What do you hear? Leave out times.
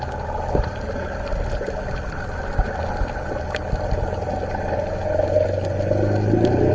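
A boat engine droning, heard through the water by an underwater camera, with scattered sharp clicks.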